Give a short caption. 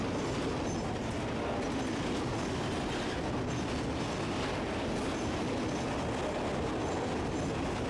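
Freight train of autorack cars rolling past close by: a loud, steady rumble of steel wheels on the rails, with clickety-clack as the wheels cross rail joints.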